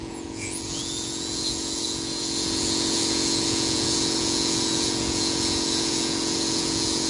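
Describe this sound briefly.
High-speed dental handpiece (dentist's drill) running with a steady high whine while cutting an upper front tooth, likely shaping it for a porcelain cap.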